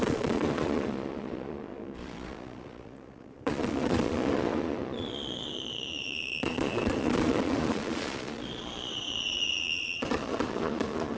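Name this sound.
fireworks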